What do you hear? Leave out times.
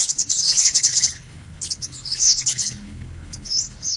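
Scarlet-headed flowerpecker (cit kemade) calls.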